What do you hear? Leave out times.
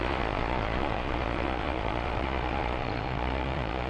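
T-40 tractor's air-cooled diesel engine running steadily.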